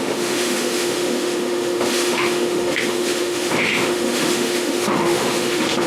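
A plastic-bag-covered hand tossing and pressing tomato, green beans and chillies in a glass baking dish: soft plastic crinkling and wet squishing, with a few light knocks against the glass, the loudest about four and a half seconds in.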